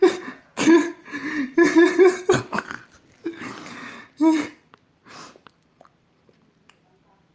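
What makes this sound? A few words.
laughter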